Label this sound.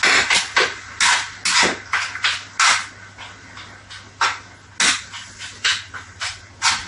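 spoon and skillet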